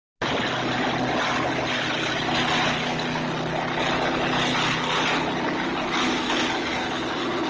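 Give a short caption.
Petrol-engined Jansen wood chipper running and chipping branches fed into its hopper.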